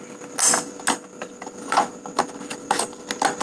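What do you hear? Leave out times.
Irregular sharp plastic clicks and knocks from a Canon EOS 650D camera body and its flip-out LCD screen being handled and turned over.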